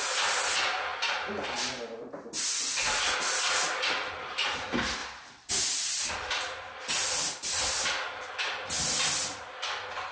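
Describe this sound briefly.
Hose-fed paint spray gun hissing as paint is sprayed in passes, the hiss cutting in and out sharply as the trigger is pulled and released.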